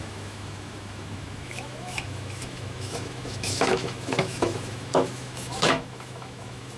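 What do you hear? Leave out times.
Hands handling the opened plastic housing and metal armature and chuck assembly of a Peugeot 400W electric drill: scattered clicks and knocks.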